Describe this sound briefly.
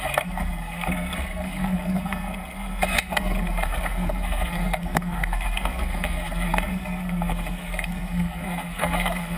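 Water rushing and splashing past the hull of a Chrysler Musketeer catamaran sailing fast through choppy waves, with spray hitting now and then and wind buffeting the microphone.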